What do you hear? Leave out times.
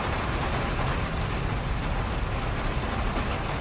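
Steady rain on a window, over a constant low rumble of freeway traffic.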